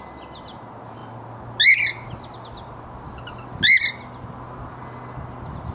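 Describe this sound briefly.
Cockatiels calling.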